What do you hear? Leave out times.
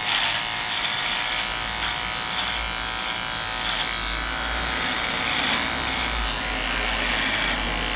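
Electric nose and ear hair trimmer running with a continuous buzz, its tone shifting slightly now and then, with a few short clicks.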